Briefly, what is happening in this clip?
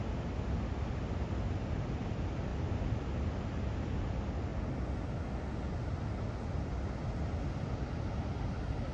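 Steady roar of a large waterfall and churning water below it, an even rush without pauses or changes in loudness.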